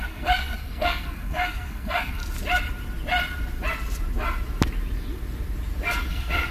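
A dog barking over and over, about two barks a second, pausing for about a second and a half near the middle before barking again. A single sharp click sounds just before the pause ends.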